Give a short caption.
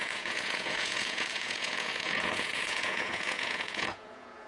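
Stick-welding arc on steel rebar and plate: the electrode is struck with several short sharp cracks.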